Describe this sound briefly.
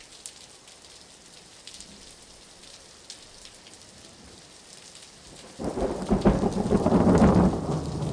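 Rain falling steadily.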